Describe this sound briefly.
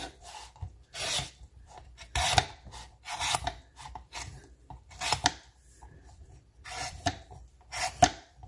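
Y-shaped vegetable peeler scraping the tough dark green skin off watermelon rind against a wooden cutting board.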